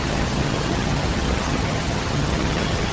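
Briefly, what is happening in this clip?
Steady even hiss.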